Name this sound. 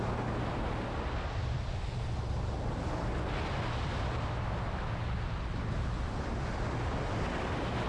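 ocean waves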